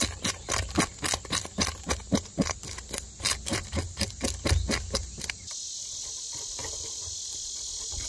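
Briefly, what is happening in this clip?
Knife blade scraping the scales off a crappie on a wooden cutting board.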